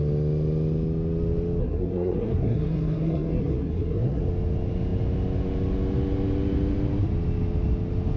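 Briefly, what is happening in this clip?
Motorcycle engine pulling through the gears.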